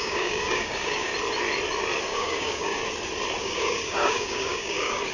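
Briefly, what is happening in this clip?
A steady, dense chorus of many animals calling at once, with scattered short chirps standing out over it.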